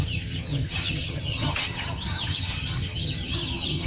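Chickens clucking in the background, with many short high chirps and one sharp click a little before two seconds in.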